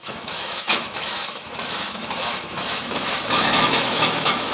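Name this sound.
motorcycle engine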